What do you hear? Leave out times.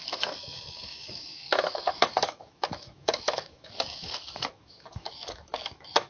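Plastic clicks and rattles from a toy model train being handled.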